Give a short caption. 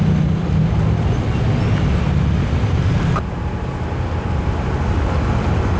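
Steady low rumble of running vehicle engines at the roadside, with no distinct events.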